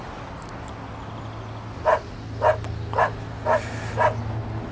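A dog barks five times in quick succession, about twice a second, starting about two seconds in, over a steady low hum.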